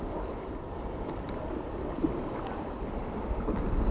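Steady wind buffeting the microphone over the wash of sea water against the pier wall, with a few faint ticks.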